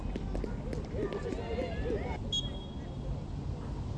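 Players' shouts and calls on an outdoor football pitch, with scattered short ticks and knocks in the first couple of seconds and a brief high steady tone about two and a half seconds in.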